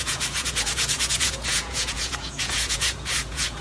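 Hands rubbing quickly back and forth on a cloth towel, a faint, even swishing of about six strokes a second.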